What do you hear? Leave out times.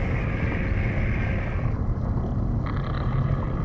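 Underwater ship noise: a loud, steady deep rumble.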